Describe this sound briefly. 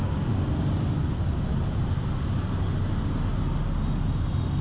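Busy street traffic: scooter, motorbike and car engines running steadily in a dense rumble.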